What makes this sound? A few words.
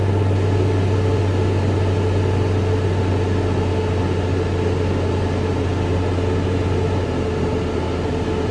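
wind tunnel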